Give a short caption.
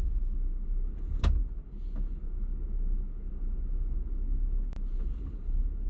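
Off-road vehicle driving slowly over a rough trail.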